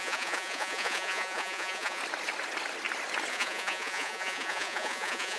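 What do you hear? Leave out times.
A choir's final sung note fades away.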